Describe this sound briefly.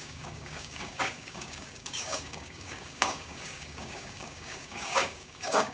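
Metal spatula stirring and scraping a thick masala gravy in a metal kadai over the flame. The masala sizzles under a steady low hum, and the spatula clinks against the pan about half a dozen times at uneven intervals.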